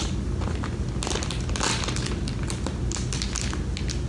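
Plastic toy packaging crinkling and being torn open, in scattered crackles with one louder crackle about two seconds in.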